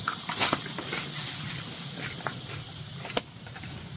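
Footsteps crackling over dry leaf litter and twigs, with scattered light snaps and one sharper snap about three and a half seconds in.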